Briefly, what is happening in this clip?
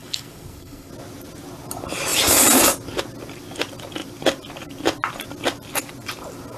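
Close-miked eating of spicy stir-fried squid and udon noodles.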